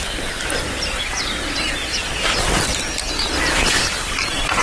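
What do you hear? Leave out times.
Scattered knocks and clicks of fishing rods being handled and set on rod rests.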